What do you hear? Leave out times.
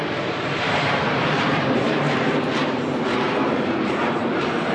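Jet noise from an Alenia Aermacchi M-346 Master's twin turbofan engines as the trainer flies a display pass. It is a loud, steady rush that swells and dips slightly as the aircraft manoeuvres.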